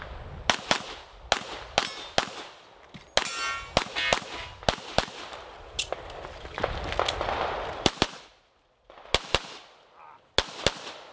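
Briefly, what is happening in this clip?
Pistol gunfire from a practical-shooting stage run: shots in fast pairs and strings, broken by short pauses as the shooter moves.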